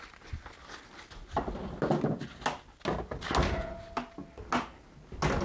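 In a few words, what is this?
cordless driver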